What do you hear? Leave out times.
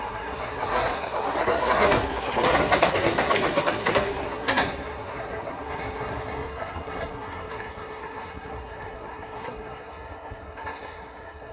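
Electric train crossing a steel girder railway bridge.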